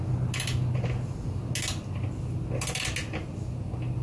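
Ratchet socket wrench clicking in short bursts, four times a little over a second apart, as its handle is worked back and forth to turn a fastener.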